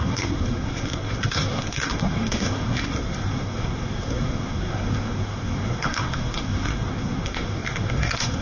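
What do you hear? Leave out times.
Small dog crunching mouthfuls of dry kibble: irregular sharp crunches in bursts, over a steady low hum.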